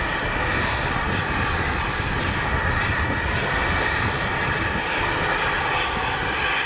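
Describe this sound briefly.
Airbus Super Puma helicopter's twin turboshaft engines starting up, a loud steady turbine noise with a high whine that slowly rises in pitch as the main rotor begins to turn.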